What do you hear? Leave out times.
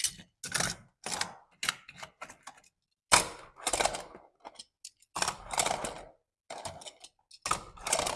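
Die-cast toy cars and their cardboard boxes being handled inside a cardboard box: irregular clicks, knocks and short scrapes as the cars are picked up, set down and slid against each other and the cardboard.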